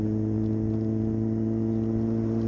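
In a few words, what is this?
motorcycle engine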